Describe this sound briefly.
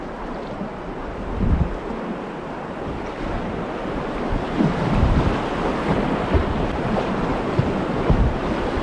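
Rushing, churning water of a shallow river rapid heard close up from a kayak, with wind buffeting the microphone.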